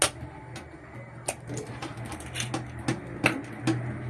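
Eggs being tapped and cracked against the rim of a bowl of flour: a handful of faint, sharp clicks spread apart, over a low steady hum.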